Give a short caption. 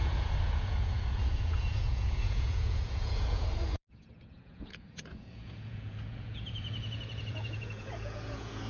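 Jet airliner's engines at takeoff power.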